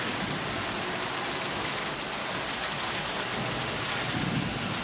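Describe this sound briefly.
Heavy rain pouring steadily onto the ground, puddles and tree leaves.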